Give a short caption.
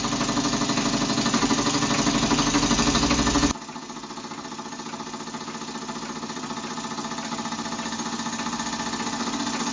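Small scratch-built model steam engine running smoothly on steam, its crank turning with a fast, even beat.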